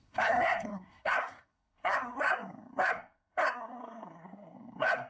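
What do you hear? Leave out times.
Small white terrier barking at a mouse it can see through a glass door.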